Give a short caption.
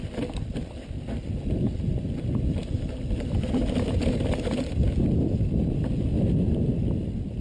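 Mountain bike riding down a rooty forest singletrack.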